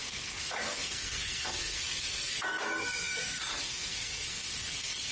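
Diced chicken thigh sizzling steadily on a hot steel Blackstone flat-top griddle, with a few light scrapes of a metal spatula. Near the middle a louder metal clank rings briefly.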